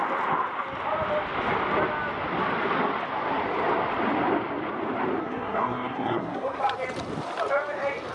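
Steady jet roar from BAE Hawk T1 display jets flying past in formation, with a voice heard over it near the end.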